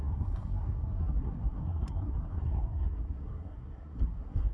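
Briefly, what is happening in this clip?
A car driving on a road, with engine and tyre noise making a steady low hum.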